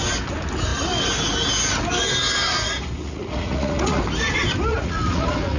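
Pigs squealing: one long high squeal about one and a half seconds in and shorter squeals later, from pigs being handled off a livestock truck.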